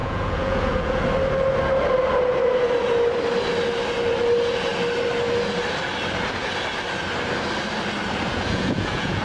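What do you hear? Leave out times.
Electric-hauled trains passing close by on the main line: first a red DB electric locomotive pulling a car-carrier freight train.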